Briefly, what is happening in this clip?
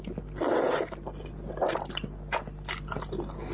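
Close-miked noodle eating.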